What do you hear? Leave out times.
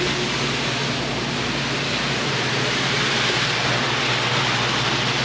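Rug-washing equipment running: a steady hissing rush with a low motor hum.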